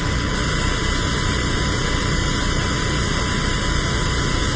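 Steady low electrical mains hum with a faint even hiss, unchanging throughout: quiet room tone picked up through the microphone and sound system.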